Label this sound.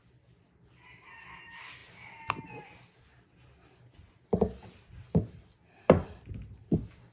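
rolling pin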